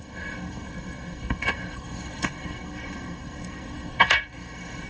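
Light clicks and taps of hands working dates and a knife on a plastic cutting board: a few soft clicks, then a sharp double tap about four seconds in.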